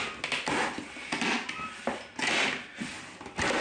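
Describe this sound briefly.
Cardboard bike box being torn open along its tear strip and its lid pulled up: a series of rough tearing and scraping strokes of cardboard, with a few thumps.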